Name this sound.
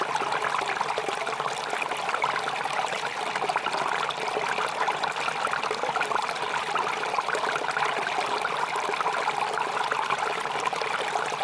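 stream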